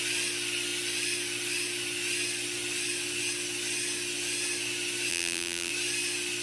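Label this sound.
toy drone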